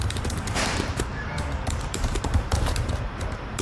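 Computer keyboard being typed on: an irregular run of light key clicks.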